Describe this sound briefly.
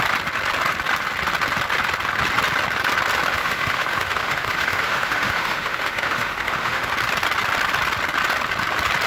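Steady engine and road noise of a vehicle being driven, an even rushing sound with no change in pitch or level.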